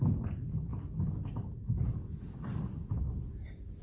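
Hands and trainers knocking and shuffling on a wooden hall floor, about two soft thuds a second, as a man crab-walks sideways on all fours and then gets to his feet.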